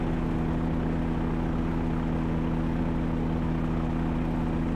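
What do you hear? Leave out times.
Small aircraft's engine and propeller idling on the ground before take-off, at a steady, unchanging pitch.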